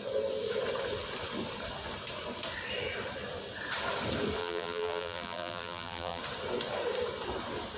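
Gram-flour pakora batter deep-frying in hot mustard oil in a kadhai: a steady sizzle with occasional small pops, getting louder about three and a half seconds in as fresh batter is dropped into the oil.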